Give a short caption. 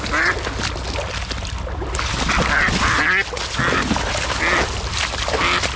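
Live decoy hen duck quacking on the water in a broken series of calls, the hen's calling that draws in drakes.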